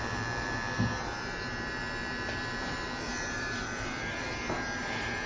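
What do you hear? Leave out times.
Electric hair clippers running with a steady buzz as they cut hair, with a few faint clicks.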